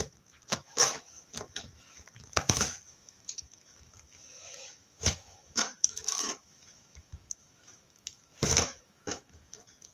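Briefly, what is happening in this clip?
Slime being handled and squished: irregular crackling pops and clicks.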